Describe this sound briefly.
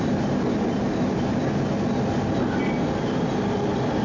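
A JR East 701 series electric train running, heard from inside the passenger cabin: a steady, even rumble of wheels and running gear, with a constant low hum.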